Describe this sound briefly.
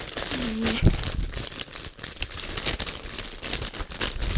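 Thin clear plastic bag crinkling and rustling without a break as it is pulled open and worked off a plush pillow by hand, with a few dull handling bumps underneath.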